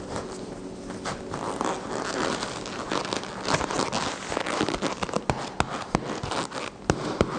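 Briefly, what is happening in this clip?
Laces being pulled tight through the eyelets of a white leather lace-up boxing glove: a run of quick scratchy rasps and rustles of lace and leather.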